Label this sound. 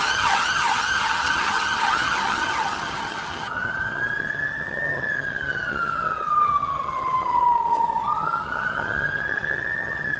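siren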